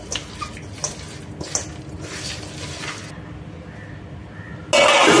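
Raw chicken pieces squished by hand with ginger garlic paste in a steel bowl: a few soft, wet squelches. Near the end, a brief, much louder noise lasting about half a second.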